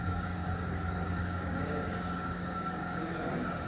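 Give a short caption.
Steady mechanical hum with a low drone and a few fixed tones, from the gym's running electric fans; it does not change.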